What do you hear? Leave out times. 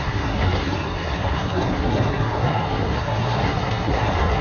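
Kintetsu 1400 series electric train running along the line, heard from inside the front car: a steady rumble of wheels and running gear, with wheel clicks over rail joints at irregular intervals.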